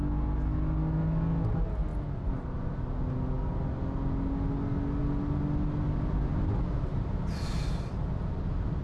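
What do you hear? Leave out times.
BMW M3 F80's twin-turbo straight-six, heard from inside the cabin, pulling hard in one gear.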